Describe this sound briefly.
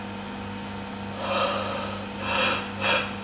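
Steady low mains hum.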